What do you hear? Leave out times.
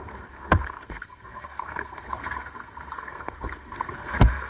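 Slalom kayak being paddled hard.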